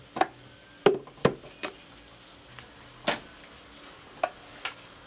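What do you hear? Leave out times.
Wooden chimney-cake (kürtőskalács) spit knocking against wood in about eight sharp, irregular knocks.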